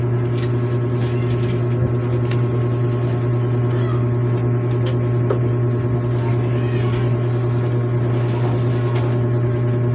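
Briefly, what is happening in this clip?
Steady low electrical hum, with a few faint clicks of plastic model parts being handled.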